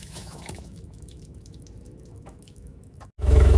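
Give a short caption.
Water from a garden-hose spray gun hissing onto the boat and concrete.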